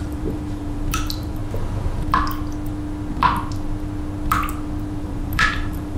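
A bath tap dripping: six single drops, one about every second, each a sharp tick with a brief falling tone, over a faint steady hum.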